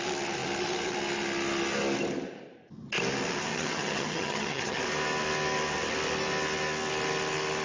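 Milwaukee M18 FHP cordless rotary hammer chiselling into a concrete block with a flat chisel bit, running steadily as the block breaks apart. It stops for a moment about two seconds in, then starts again.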